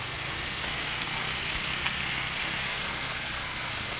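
An engine idling steadily, a low even hum under a steady hiss.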